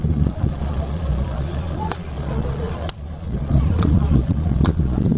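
Portable fire pump engine running steadily under voices of people talking, with a few sharp clicks.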